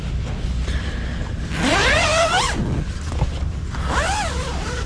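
A zipper pulled in two strokes. The first, about two seconds in, rises in pitch for about a second; the second, a shorter stroke about four seconds in, rises and then falls.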